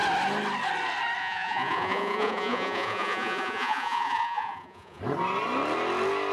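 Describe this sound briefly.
Dodge Charger doing donuts: the engine revs up and down over and over while the rear tyres screech continuously as they spin on the asphalt.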